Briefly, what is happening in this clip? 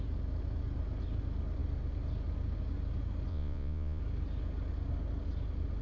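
Steady low rumble of an idling car engine heard from inside the car.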